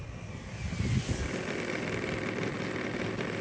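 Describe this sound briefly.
A model airplane's propeller engine running at a steady pitch.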